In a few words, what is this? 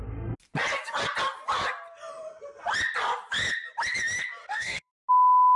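beep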